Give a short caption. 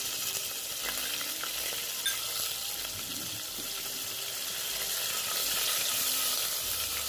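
Ginger-garlic paste sizzling in hot oil in a pressure cooker, along with mustard seeds, curry leaves and green chillies being fried for a tempering.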